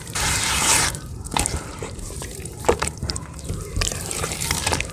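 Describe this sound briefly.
Hands squeezing and kneading soaked yellow dirt in a bucket of muddy water. There is irregular wet squelching and sloshing, with sharp crackling clicks scattered throughout.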